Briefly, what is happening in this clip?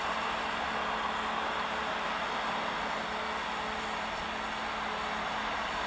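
John Deere 8320RT tracked tractor's 9-litre PowerTech six-cylinder diesel running steadily under load as it pulls a semi-mounted reversible plough through the soil.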